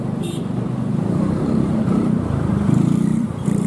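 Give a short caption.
Slow road traffic passing close.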